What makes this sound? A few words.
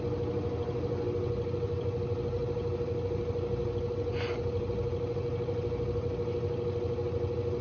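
washing machine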